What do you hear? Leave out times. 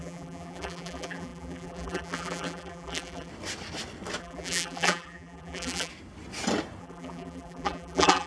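A cardboard shipping box and its styrofoam packing being handled as a trimmer rack is pulled out.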